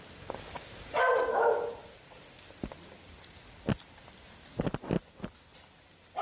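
A dog barks twice, once about a second in and again near the end. A few sharp clicks or cracks come between the barks.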